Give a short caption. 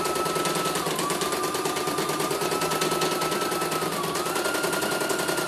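A CNY E900 embroidery machine stitching out a design.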